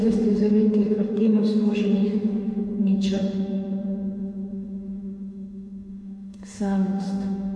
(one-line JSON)
{"title": "chamber cistern, wine cellar, Maribor - words, echo", "date": "2014-10-10 11:40:00", "latitude": "46.56", "longitude": "15.65", "altitude": "274", "timezone": "Europe/Ljubljana"}